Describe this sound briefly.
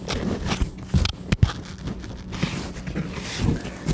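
Rustling and scraping of a golf-cart seat cover being handled and smoothed over a plywood seat board.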